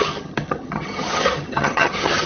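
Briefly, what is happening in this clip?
Zucchini being drawn over a stainless steel mandoline slicer in repeated rasping strokes, the thin slices falling into a glass bowl.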